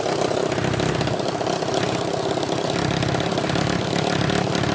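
Small engine of a homemade go-kart running steadily with a fast, even firing rhythm as the kart drives along the road, towing a trailer.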